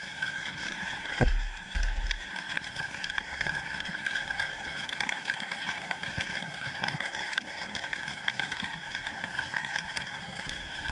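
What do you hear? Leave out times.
Underwater ambience picked up by a submerged camera.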